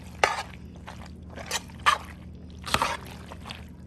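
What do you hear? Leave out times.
Metal spoon stirring a thick, creamy pot of bow-tie pasta and cheese: irregular wet squishes.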